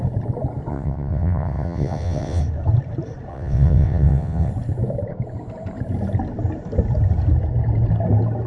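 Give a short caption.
Scuba diver breathing through a regulator underwater, heard through the camera housing.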